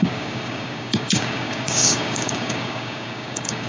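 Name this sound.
computer keyboard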